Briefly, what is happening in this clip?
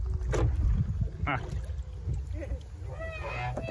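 Small rowing boat being rowed.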